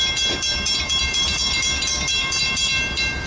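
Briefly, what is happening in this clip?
Railroad grade crossing warning bell ringing rapidly and evenly.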